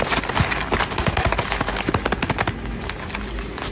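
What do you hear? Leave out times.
Hands handling and opening a cardboard cookie box, with sharp taps and clicks of the cardboard.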